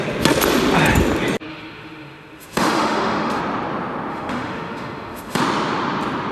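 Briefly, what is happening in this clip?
Tennis balls struck with a racket and bouncing on an indoor court.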